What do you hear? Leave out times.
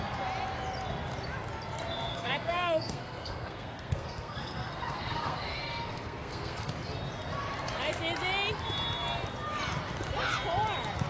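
Volleyball rally.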